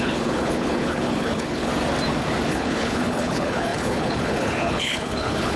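Street noise at a busy intersection: motor traffic going by, with voices of passers-by mixed in, a steady loud din.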